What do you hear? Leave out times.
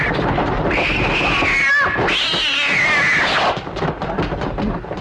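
Cat-like yowls: three long screeching cries, each sliding down in pitch.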